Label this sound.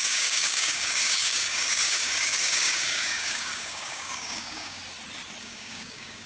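angle grinder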